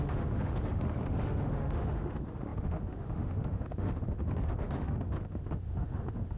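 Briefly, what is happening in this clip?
Wind buffeting the microphone on a moving motorcycle, with the Moto Guzzi Bellagio's V-twin engine running steadily underneath at road speed.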